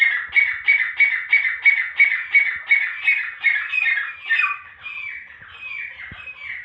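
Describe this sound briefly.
Grey francolin calling.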